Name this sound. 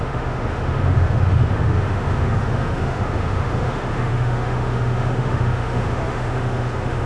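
truck engine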